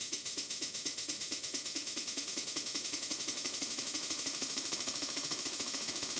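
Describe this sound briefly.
A 3-inch scale Garrett traction engine running on compressed air, its crankshaft, eccentrics and Stephenson's link valve gear clattering in a rapid, steady beat. Air hisses and puffs straight out of the cylinder ends, which are open to the atmosphere because no drain cocks are fitted.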